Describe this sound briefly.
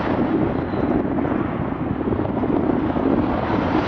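Outdoor background noise: a steady low engine-like drone under a broad hiss.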